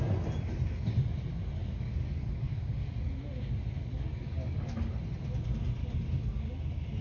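Steady low rumble of a passenger train running at speed, heard from inside the carriage.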